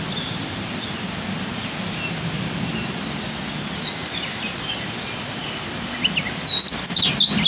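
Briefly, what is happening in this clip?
Male blue-and-white flycatcher singing.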